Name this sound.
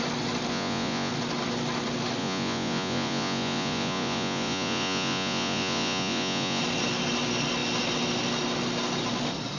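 band saw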